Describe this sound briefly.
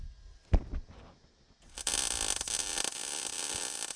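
Electric welder laying two welds on the steel steering-box mounting bracket, each a steady, loud hissing noise that starts and stops abruptly.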